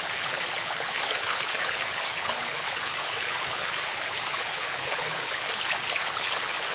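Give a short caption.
Steady rush of water flowing along a muddy ditch.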